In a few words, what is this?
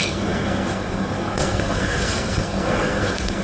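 airbrush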